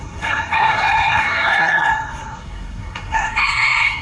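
A rooster crowing: one long crow, then a second shorter one about three seconds in.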